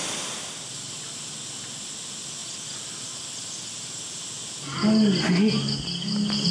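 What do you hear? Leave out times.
A steady hiss.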